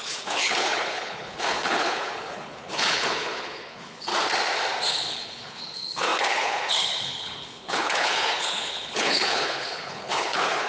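Squash rally: racket strikes and the ball hitting the court walls, roughly one every second or so, each echoing in the enclosed court, with short high shoe squeaks on the floor between shots.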